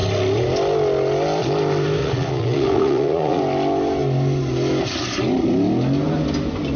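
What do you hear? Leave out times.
Formula Offroad buggy engine at high revs on a steep sand hillclimb, the revs surging up and down over and over as the wheels spin and bite.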